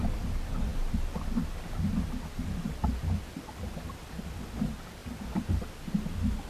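Water slapping and lapping against the hull of a small aluminium boat, heard as low, irregular thumping and rumbling.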